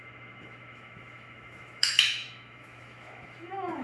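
Two sharp metallic clicks about a fifth of a second apart, each with a brief ringing tail, followed near the end by a short voice falling in pitch.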